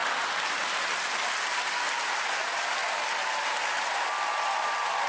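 A large theatre audience applauding, loud and steady.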